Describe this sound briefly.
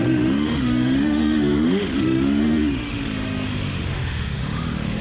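Sherco dirt bike engine revving under riding, its pitch climbing and dropping again and again as the throttle is opened and closed through the gears.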